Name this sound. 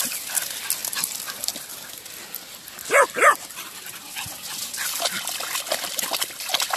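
dog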